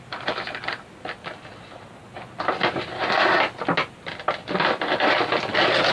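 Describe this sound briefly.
A cardboard Funko Pop box being handled and opened: scattered taps and clicks.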